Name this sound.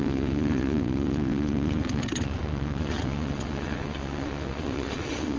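drone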